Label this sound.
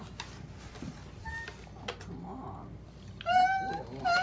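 cry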